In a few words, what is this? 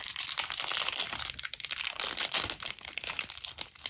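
foil wrapper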